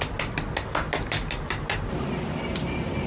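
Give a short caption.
Hands clapping.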